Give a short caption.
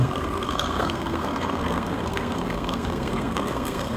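Orange juice poured into a glass of ice and vodka, a faint steady pour with a few light clinks of ice early on.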